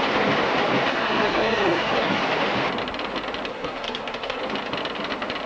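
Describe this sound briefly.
Stone flour mill running: a steady rushing, clattering noise.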